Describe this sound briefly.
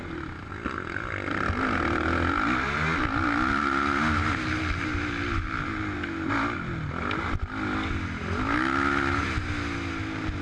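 Sport ATV engine heard from on board, revving up and down again and again under the throttle, with knocks and rattles as the quad bounces over rough dirt trail.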